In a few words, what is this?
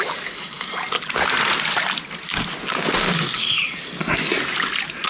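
fish splash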